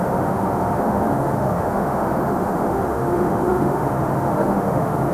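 Steady roar of freeway traffic, an even rushing noise with no distinct vehicles standing out.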